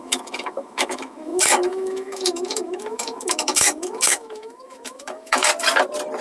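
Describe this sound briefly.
Brad nailer firing 18-gauge brad nails into pine boards: a series of sharp, irregularly spaced clacks, a dozen or so, a few of them much louder than the rest.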